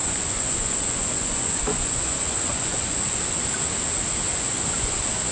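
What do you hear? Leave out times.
Insects giving a steady, unbroken high-pitched drone.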